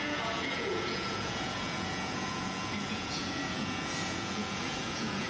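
Dhaka MRT Line 6 electric train standing at the platform with its doors shut, giving a steady hum and rumble amid platform noise.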